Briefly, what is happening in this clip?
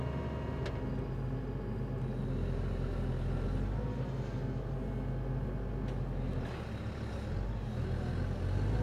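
Geoprobe 8040DT drill rig's engine and hydraulics running steadily.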